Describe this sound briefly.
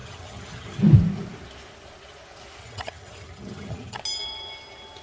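Chicken pieces sizzling gently in oil and tikka masala in a nonstick frying pan, simmering over low heat.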